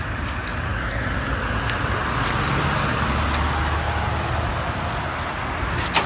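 Plastic wheels of Bruder toy trucks being pushed across rough concrete: a steady rolling rumble and hiss that swells in the middle, with a couple of sharp plastic clicks near the end.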